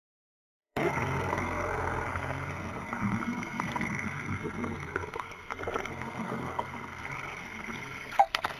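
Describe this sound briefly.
Water gurgling and rushing over an underwater camera.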